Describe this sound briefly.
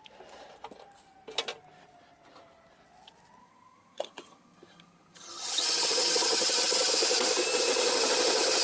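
Cordless drill with a step bit cutting a hole through the sheet-metal face of an electrical disconnect box.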